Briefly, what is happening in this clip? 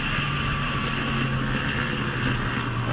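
Motorcycle engine running at speed, heard from on board the bike with wind noise over the microphone.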